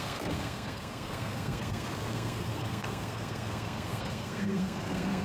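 Ford 5.4-litre V8 gas engine of a 2007 F150 pickup idling steadily, with a sharp click about half a second in.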